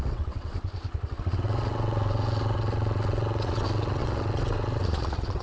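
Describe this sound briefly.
Motorcycle engine pulling steadily up a rough off-road mountain climb.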